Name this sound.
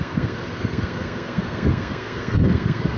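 room noise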